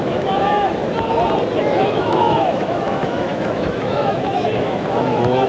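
Stadium crowd at a soccer match: a steady din of spectators, with individual voices calling and shouting through it.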